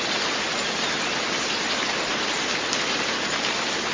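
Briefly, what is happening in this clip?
Steady rain: an even hiss with a fine patter of individual drops.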